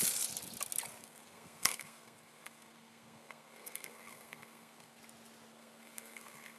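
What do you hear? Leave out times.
Splashing and scuffing noises from fishing gear and water around a small boat.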